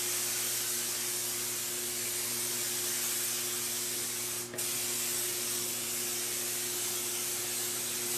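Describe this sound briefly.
Compressed-air paint spray gun hissing steadily as paint is sprayed onto a car fender.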